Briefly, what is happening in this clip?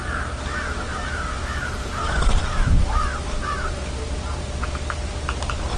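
Blue jay giving a run of harsh, repeated calls.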